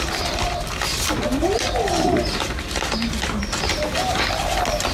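Banknotes being counted by hand: a run of crisp paper flicks and rustles. A bird coos in short repeated phrases behind them.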